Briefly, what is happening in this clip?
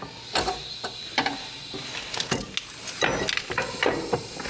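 Irregular metal clinks and knocks from hands and tools working at a Kubota tractor's drive shaft and its fittings from underneath.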